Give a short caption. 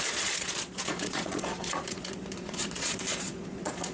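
Paper and cardboard packaging crinkling and crackling in irregular bursts as a box of pudding mix is opened and its paper inner pouch is cut open with a knife and emptied into a saucepan.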